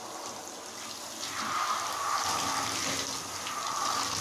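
Handheld shower head spraying water onto a wet dog's coat in a bathtub: a steady hiss and splash of running water that grows a little louder about one and a half seconds in.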